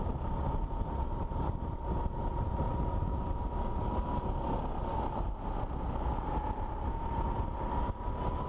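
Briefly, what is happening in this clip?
Go-kart engine running hard, heard from the driver's seat.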